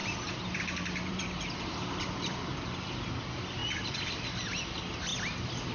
Windsor Park, Austin, TX, USA - Purple Martins at Capital Plaza
Recorded from the sunroof of a 1991 Volvo 940 to cut back on wind noise with a Marantz PMD661 and a pair of DPA 4060s.
7 August 2015, 20:30